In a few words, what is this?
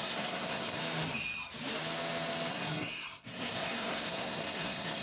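pressure washer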